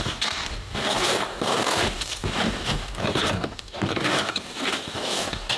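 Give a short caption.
Snow being cut, scraped and packed with a shovel and a blade: an irregular run of crunching, scraping strokes.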